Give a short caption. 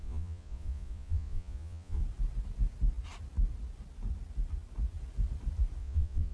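A pen writing on a small paper card resting on a desk, close-up. It makes an irregular run of soft low thumps as the pen strokes press through the paper.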